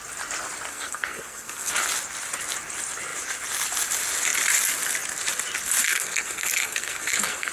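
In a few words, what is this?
footsteps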